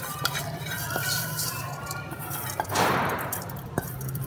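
Soaked flaxseeds tipped from a bowl into a hot iron kadhai: a few light clinks and a short rush of pouring seeds about three seconds in, over a steady low hum.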